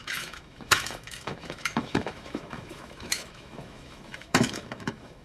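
Small clicks, clinks and rattles of a red fire-alarm pull handle being fumbled with in the hands, in several short separate bursts.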